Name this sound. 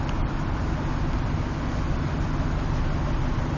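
car engine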